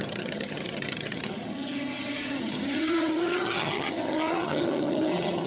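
Sport motorcycles launching at a drag strip start line and accelerating hard, engines revving up in rising pitch with short dips at gear changes.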